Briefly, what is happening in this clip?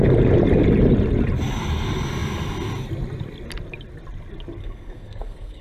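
A scuba diver's open-circuit regulator breathing heard underwater.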